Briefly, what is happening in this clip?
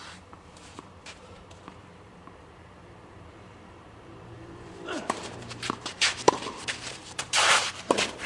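Tennis rally: the ball struck by rackets and bouncing on the court, mixed with the players' quick footsteps.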